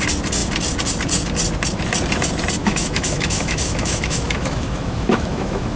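Trigger spray bottle of Zep degreaser squeezed rapidly, about five short hissing sprays a second, stopping about four and a half seconds in. A single sharp knock follows about five seconds in.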